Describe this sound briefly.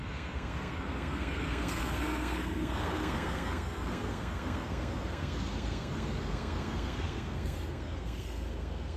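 Semi-trucks driving past.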